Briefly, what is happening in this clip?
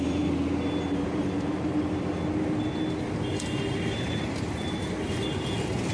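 Road traffic passing close by: steady engine and tyre noise.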